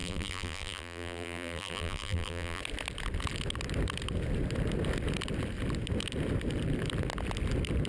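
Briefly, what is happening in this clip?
Wind and heavy rain on a handheld GoPro: a steady rumble of wind buffeting the microphone with many sharp taps of raindrops striking the camera.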